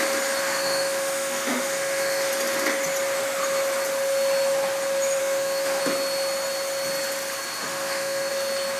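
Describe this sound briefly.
Canister vacuum cleaner running steadily, its motor giving a constant whine over the rush of air.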